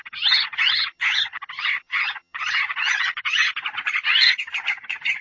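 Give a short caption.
Yellow-vented bulbuls (trucukan) chattering noisily as a lure call.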